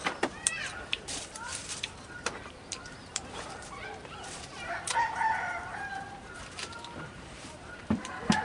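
A rooster crowing, one long call about halfway through, with more fowl calls near the end. Scattered short, sharp clicks and taps from star gooseberries being picked and dropped into a clay mortar.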